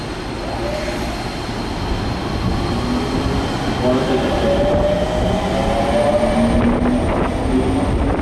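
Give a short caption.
Tokyu Toyoko Line electric commuter train pulling out of the platform.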